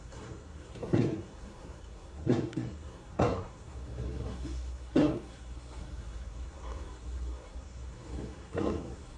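Handling knocks and bumps, about six spread through, over a low steady hum.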